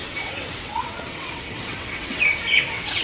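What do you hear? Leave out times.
Birds calling: a few scattered chirps.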